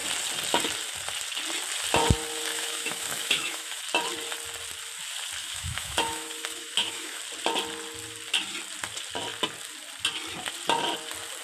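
Sliced shallots and chillies sizzling in hot oil in a metal wok, stirred with a metal spatula that scrapes and knocks against the wok about once a second, the wok ringing briefly after some strokes.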